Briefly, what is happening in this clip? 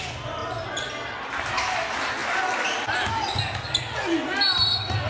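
Game sound in a gymnasium during a basketball game: a basketball dribbled and bouncing on the hardwood court, with crowd voices and chatter throughout.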